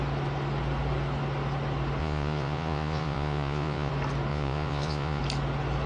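Steady low hum with hiss, as from a fan or air conditioner running. A few faint, short high squeaks come just after the start and twice more around four and a half to five and a half seconds in.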